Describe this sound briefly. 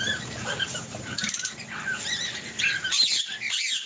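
Lovebirds chattering.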